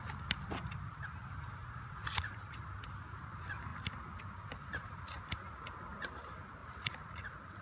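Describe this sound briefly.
Metal bait shears snipping worms in a plastic bait pot.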